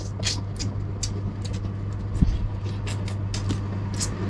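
Close-up eating sounds as a piece of tamarind-fried crab is sucked and chewed from the shell: about fifteen short, irregular wet clicks and smacks, under three a second. A steady low hum runs underneath.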